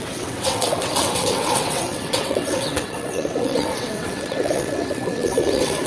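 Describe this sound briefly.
Pigeons cooing over and over, with wing flaps as they jostle and flutter up while feeding on grain.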